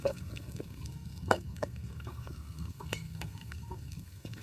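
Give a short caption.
Vegetables deep-frying in hot oil in a steel wok, sizzling steadily, while a metal spatula stirs them and clanks against the wok in a few sharp knocks.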